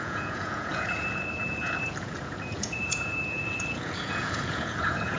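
Operating-room patient monitor beeping: short high beeps about every three-quarters of a second, twice held as a longer tone of about a second. A steady hiss runs underneath.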